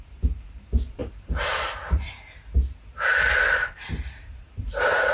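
Hard breathing during mountain climbers: three loud, breathy exhalations, under a second or more each and spaced a little under two seconds apart. Under them, the feet land on the exercise mat with soft low thuds about twice a second.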